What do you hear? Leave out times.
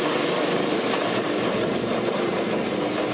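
Electric dough-sheeting machine's motor and rollers running with a steady hum, with a few sharp clicks and knocks of dough and hands being worked.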